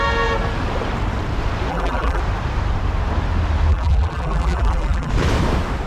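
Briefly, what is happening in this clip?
Sea surf washing onto a sandy beach in several swells, with wind buffeting the microphone as a low rumble.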